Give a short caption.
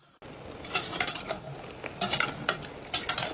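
Metal spoon clinking and knocking against a steel pot in scattered single strikes as peppers are scooped out.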